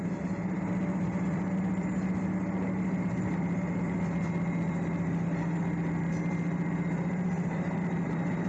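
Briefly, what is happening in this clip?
Shigaraki Kohgen Railway SKR400-series diesel railcar heard from inside the passenger cabin while under way: a loud, steady engine drone that holds one low pitch throughout.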